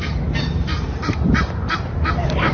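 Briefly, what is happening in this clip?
Geese calling.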